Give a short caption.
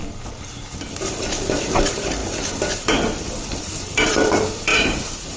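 Onion, chilli and ground-spice masala frying in mustard oil in a pan, sizzling while it is stirred, with a utensil scraping and knocking against the pan.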